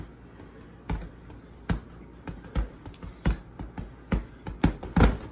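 Padded boxing gloves landing punches: a string of sharp smacks that come faster and louder near the end.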